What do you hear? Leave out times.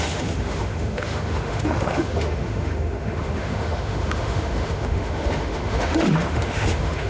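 Small waves lapping at a stony shore in a calm sea.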